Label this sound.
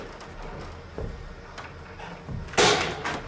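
impact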